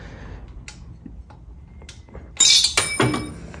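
After a quiet stretch, a sharp metallic clink rings briefly about two and a half seconds in, followed by a few smaller clatters: metal hardware or a tool knocking against metal.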